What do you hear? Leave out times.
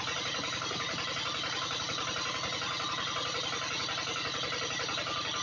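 Small water pump's motor running steadily at constant speed, a continuous mechanical drone with a fast even pulse, as it draws pond water up the suction hose.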